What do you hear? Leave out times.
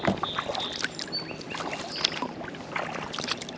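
Kayak paddle strokes.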